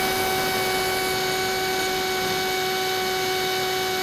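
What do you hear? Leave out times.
Bixler 1.1 RC plane's brushless electric motor and pusher propeller, heard from on board, whining steadily over rushing air.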